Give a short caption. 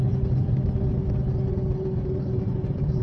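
Steady low rumble of a car driving along a road: engine and tyre noise heard from inside the moving car, with a constant low hum.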